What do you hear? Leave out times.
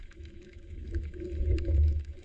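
Underwater sound picked up by a camera in a waterproof housing: water sloshing and gurgling in uneven swells, with scattered sharp clicks and knocks.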